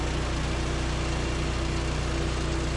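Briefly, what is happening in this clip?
Woodland Mills HM126 portable bandsaw mill's 14 hp gas engine running steadily as the band blade cuts through a cedar log.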